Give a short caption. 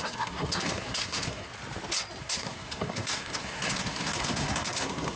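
Open-topped Land Rover Defender bouncing over a rocky dirt track: the body and roll-bar frame rattle and knock in quick, irregular clicks over a low rumble of engine and tyres.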